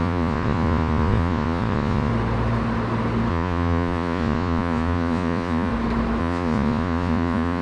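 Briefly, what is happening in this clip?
Inside a Tobu 10030 series electric train car: a steady electrical hum over an even whooshing background noise, with no change in level or pitch.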